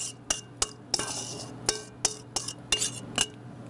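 A spatula scraping and knocking against a stainless steel mixing bowl as cake batter is scraped out into a pie dish: a dozen or so irregular clinks and taps with a short metallic ring.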